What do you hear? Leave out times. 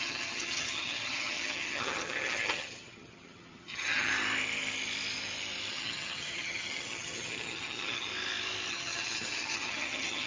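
MC9080B wooden round-rod making machine running.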